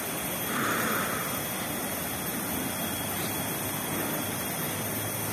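Steady, even hiss of outdoor ambience, with a brief faint higher-pitched sound about a second in.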